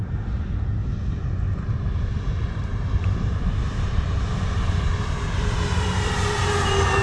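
Flightline P-38 RC model's twin electric motors and propellers whining in flight at about half throttle. The sound grows louder and drops in pitch near the end as the plane passes by.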